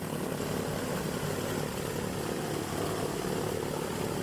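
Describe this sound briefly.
B-25 Mitchell's Wright R-2600 twin-row radial engines idling on the ground with a steady, loud drone, as one engine is shut down and its propeller winds down to a stop while the other keeps idling.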